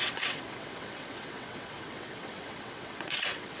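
Small glass mosaic pieces and beads clicking faintly as they are handled on a work table, with one sharper click about three and a half seconds in.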